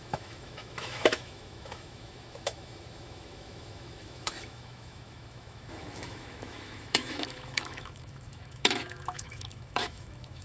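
Metal ladle stirring and splashing hot vinegar broth with fish pieces in a steel wok. Sharp clinks of the ladle against the wok come every second or so, over the sloshing and pouring of the liquid.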